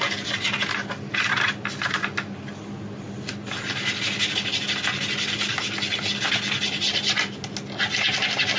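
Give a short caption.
Hand scrubbing of a rust-stained tackle box tray: spells of quick back-and-forth rubbing strokes, broken by short pauses.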